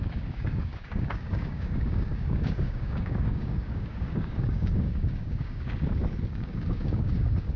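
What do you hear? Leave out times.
Wind buffeting an action camera's microphone on a mountain bike descending a rough dirt singletrack, with tyre rumble and the bike rattling and knocking over bumps.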